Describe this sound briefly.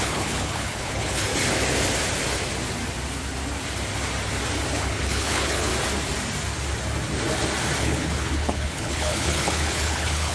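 Steady wind rumbling on the microphone over the wash of waves, with no clear single events.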